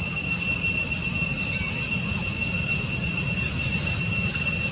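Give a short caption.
Insects droning: a loud, steady high-pitched chorus of the cicada kind, unbroken, over a low rumble.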